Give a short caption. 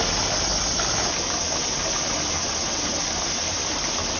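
A dense chorus of cicadas shrilling.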